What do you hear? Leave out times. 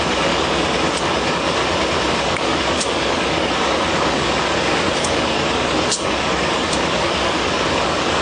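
Container train's freight cars rolling past: a steady rumble of wheels on rail, with a few faint sharp clicks.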